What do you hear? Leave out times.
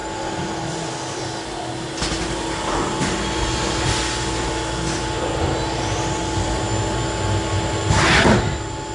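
Haas VF-2SS vertical machining center cycling through tool changes on its side-mount tool changer.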